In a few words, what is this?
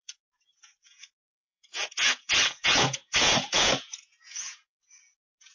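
scraping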